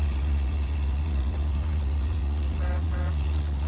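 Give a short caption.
Dump truck's Detroit 12.7-litre diesel engine running with a steady low drone.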